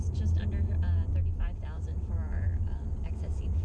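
Steady low drone of road and engine noise inside a 2018 Toyota Camry's cabin as it is driven.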